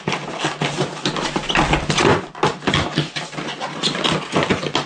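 A cardboard box being opened and handled by hand: scattered rustles, scrapes and light taps as the flap and the cardboard insert are pulled out, loudest a little after two seconds in.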